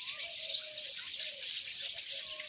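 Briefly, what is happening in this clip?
Many birds chirping and calling together: a dense high-pitched chatter, with a short lower call note repeated again and again.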